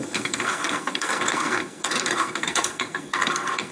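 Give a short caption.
A metal ladle scraping and clacking in a small metal pan as a thick prawn curry is stirred over a gas flame. It comes in about five rough spells with brief pauses between them, with sharp knocks of the ladle on the pan.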